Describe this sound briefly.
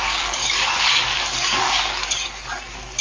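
Chopped onion, potato and broad beans sizzling as they fry in hot oil, stirred with a metal spoon that clinks against the pan a few times.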